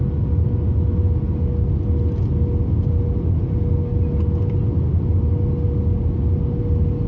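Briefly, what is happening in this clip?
Steady low roar of an Airbus A320-family jet airliner's engines and rushing air, heard inside the cabin during the descent to landing.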